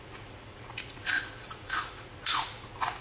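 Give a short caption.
Close-up eating sounds: chewing with scattered crisp crunches and mouth clicks as fried fish is eaten by hand, over a steady background hum.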